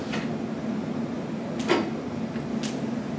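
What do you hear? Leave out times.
Steady hum of room ventilation or equipment fans, with three short clicks or knocks.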